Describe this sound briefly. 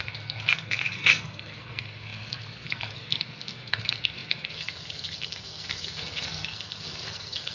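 Cornflour-coated chicken pieces deep-frying in hot oil in a kadai, crackling and sizzling steadily, while a metal slotted spatula stirs and turns them.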